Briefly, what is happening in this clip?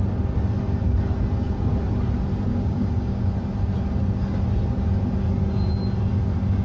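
Interior running noise of a Queensland Rail NGR 700 series (Bombardier) electric multiple unit carriage in motion: a steady low rumble with a constant hum of several steady tones.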